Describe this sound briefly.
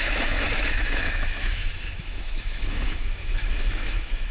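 A snowboard's edges scraping over packed, groomed snow in four long surges as the rider turns, over a steady low rumble of wind on the microphone.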